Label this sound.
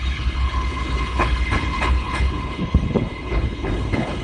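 subway train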